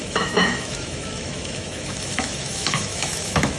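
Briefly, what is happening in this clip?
Chicken pieces sizzling in a frying pan of butter and olive oil sauce while being stirred with a spatula.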